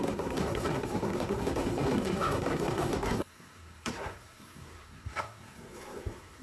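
Pasta being stirred with a spoon in a hot pan of sauce, sizzling with a busy clatter of the spoon against the pan. About halfway through the sound cuts off abruptly, leaving only a few single spoon knocks.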